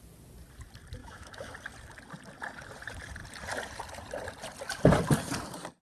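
Kayak paddle strokes on open water: blades dipping and water dripping and trickling off them, with a louder thump near the end before the sound cuts off.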